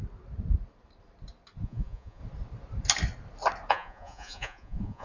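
Small sharp clicks and scrapes of screws and a screwdriver on a MacBook Pro laptop being screwed back together, bunched a little past halfway, among dull low thumps from handling the laptop on the bench.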